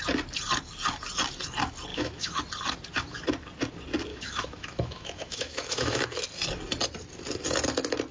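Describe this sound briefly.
Hard ice being bitten and chewed close to the microphone.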